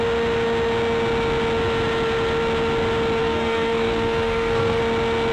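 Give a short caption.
Engine and propeller of an RC P-51 model airplane in flight, heard from a camera mounted on the plane: a loud, steady high-pitched drone that holds nearly the same pitch throughout.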